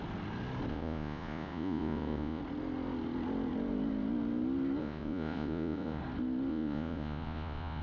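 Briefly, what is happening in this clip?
Enduro motorcycle engine under way, its pitch rising and falling as the throttle is opened and closed.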